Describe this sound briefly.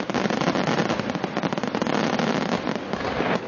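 Aerial fireworks shells bursting.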